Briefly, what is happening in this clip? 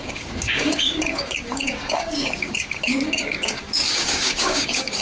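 Raccoon lapping water from a glass mug.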